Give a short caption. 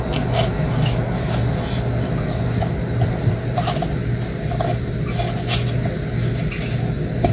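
A hand carving tool scraping and shaving the wall of a paraffin wax lantern in many short, irregular strokes, with a steady low hum underneath.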